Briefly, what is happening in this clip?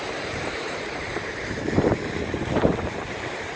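Steady rush of ocean surf washing over a rocky shore, with wind on the microphone.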